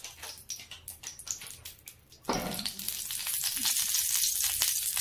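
Cooking oil heating in a wok: scattered light crackles, then about halfway through a sudden, steady, louder sizzle.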